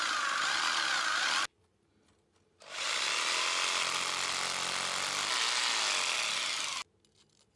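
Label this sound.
power drill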